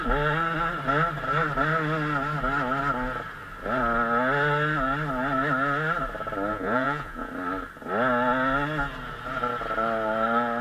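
KTM 125 SX two-stroke single-cylinder motocross engine being ridden hard, heard close up from the bike, its pitch rising and falling with throttle and gear changes. It drops off about three and a half seconds in and again about seven and a half seconds in, then climbs again.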